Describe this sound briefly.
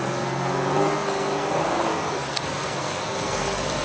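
Fire truck engines idling close by, with a steady low hum whose pitch shifts a few times.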